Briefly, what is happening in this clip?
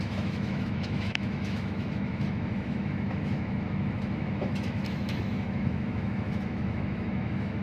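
Steady low drone of running engine-room machinery, heard inside the engine control room, with scattered clicks and knocks.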